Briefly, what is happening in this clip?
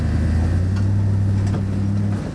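Off-road 4x4's engine pulling under load at raised revs while crawling tight past a rock wall.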